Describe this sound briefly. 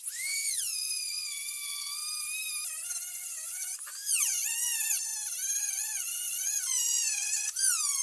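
Handheld electric rotary tool running a small steel wire brush bit against the steel of a food mincer's blade and body.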